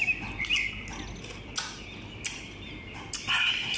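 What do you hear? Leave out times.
Close chewing of crisp, unripe green mango slices, with many short wet mouth clicks and crunches. A small bird twitters in quick chirping bursts several times.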